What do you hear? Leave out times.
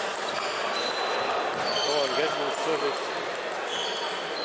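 Busy table tennis hall: celluloid-plastic balls clicking off bats and tables at many tables at once, with short high squeaks and a steady murmur of voices ringing in the large room.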